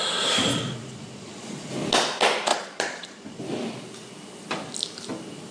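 A short hiss at the start, then four sharp taps or clicks in quick succession a little after two seconds in, and a few fainter ticks near five seconds.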